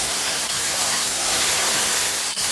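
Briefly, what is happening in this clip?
Hypertherm plasma cutter torch cutting through rusty steel plate with good air pressure and amperage settings.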